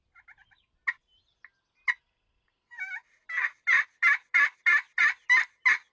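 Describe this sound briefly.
Turkey call worked by hand in a series of hen yelps: a few short single notes.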